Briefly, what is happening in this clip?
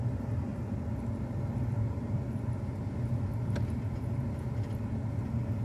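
Steady low rumble of a car's engine and tyres heard from inside the cabin while driving slowly.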